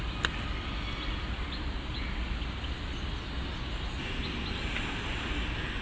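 Steady outdoor ambience at cricket practice nets: a low rumble and hiss with faint bird chirps. A single sharp knock, a cricket ball's impact, comes a little under half a second in.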